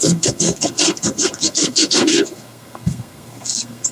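Small kitchen knife sawing into a lime's rind, making rapid, evenly repeated scratchy strokes for about two and a half seconds, then stopping.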